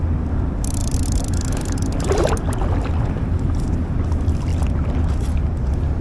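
Shallow river water lapping and trickling, under a steady low wind rumble on the microphone, with a brief stretch of brighter hiss about a second in.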